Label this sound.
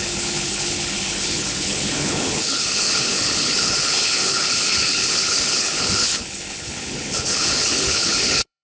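bench grinder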